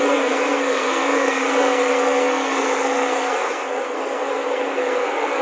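JCB tracked excavator's diesel engine and hydraulics working as it raises its boom and swings its loaded bucket toward a dump truck: a steady engine drone with a constant hum. The lowest hum drops out and the sound eases slightly about three and a half seconds in.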